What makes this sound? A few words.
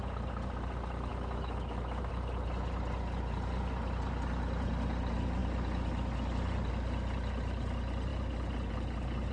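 truck engine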